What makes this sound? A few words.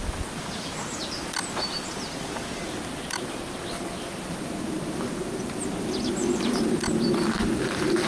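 outdoor ambience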